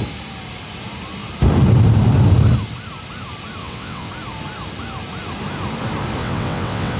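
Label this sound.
jet engine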